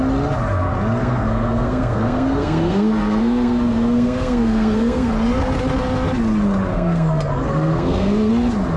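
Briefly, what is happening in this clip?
Mazda Miata drift car heard from inside the cabin: the engine revs up and down over and over, holding high revs through long slides, with tyres squealing and skidding underneath.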